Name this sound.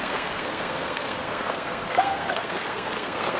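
surf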